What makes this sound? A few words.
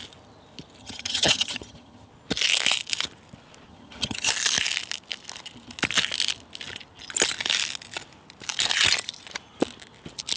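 footsteps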